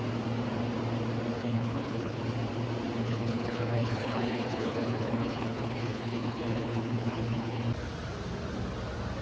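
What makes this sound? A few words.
machine hum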